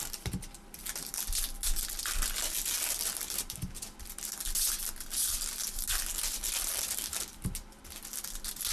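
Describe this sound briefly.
Clear plastic trading-card pack wrappers being torn open and crinkled by hand, an irregular run of crackling rustles. A few soft knocks come in between.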